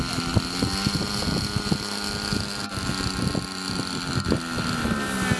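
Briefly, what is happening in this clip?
Radio-controlled model airplane's motor and propeller running at a steady low throttle as it taxis on grass.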